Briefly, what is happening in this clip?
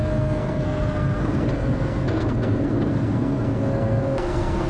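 Ferrari F12berlinetta's V12 through a Novitec sports exhaust, heard from inside the cabin at motorway speed.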